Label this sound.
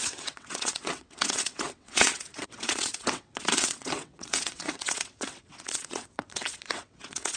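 slime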